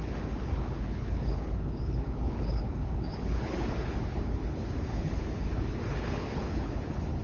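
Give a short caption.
Wind buffeting the microphone over sea water washing against the shore, swelling now and then.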